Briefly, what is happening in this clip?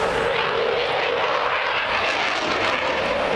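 Jet fighter's engines making a loud, steady jet noise during a display flight.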